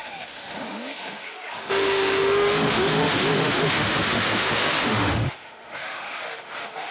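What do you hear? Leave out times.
Off-road mud trucks and buggies revving hard in a string of short clips, the engine note rising and falling and changing abruptly from one clip to the next.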